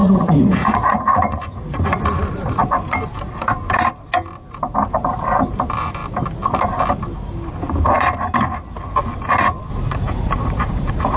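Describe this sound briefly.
The hand-wound winch of an arbalest (a large siege crossbow), turned with pegs, its ratchet clicking and knocking at uneven intervals as the bow is drawn back.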